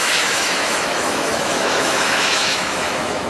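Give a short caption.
Feibao Mirage radio-controlled turbine model jet flying past: a steady jet rush with a thin, high turbine whine. It swells and fades several times as the model makes its passes.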